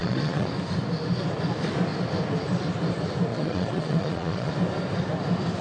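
HO-scale model steam tram running along the layout's track, a steady rolling rumble.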